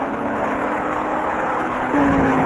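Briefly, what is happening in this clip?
Formula 5000 race car's V8 engine heard from on board, its revs slowly falling.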